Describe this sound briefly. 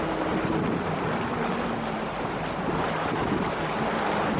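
Wind buffeting the microphone over the steady rush of sea water and the running of a sport-fishing boat's engines. A faint low drone changes pitch a few times.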